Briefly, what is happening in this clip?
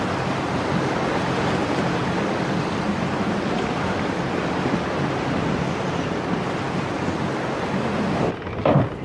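Steady rush of wind and water on a motorboat under way.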